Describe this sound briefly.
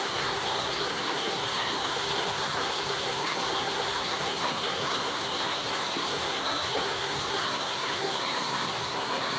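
Water running and trickling steadily into a small backyard fish pond, an even rushing that holds unchanged throughout.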